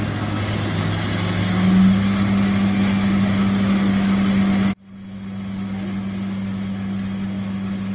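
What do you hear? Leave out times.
Primix 40-40 Nanomixer running a cleaning cycle with about 20 mL of DI water in the cell: a steady motor hum with a low held tone.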